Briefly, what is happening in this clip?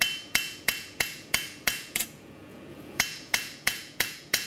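Hand hammer striking a red-hot knife blade on a steel anvil to flatten it.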